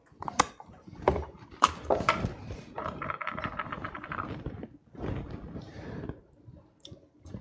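Plastic ricotta tub being opened and handled, then a metal spoon scraping and tapping as ricotta is scooped into a glass bowl: scattered clicks and knocks, with a run of quick ticks around the middle.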